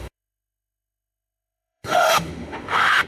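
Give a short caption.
Rusty parts of a dismantled adjustable wrench scraped and set down on a hard work surface.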